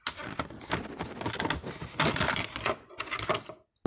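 A clear plastic blister pack being torn off its cardboard backing card to free a die-cast toy car: a run of crinkling and cracking of stiff plastic, busiest about two seconds in.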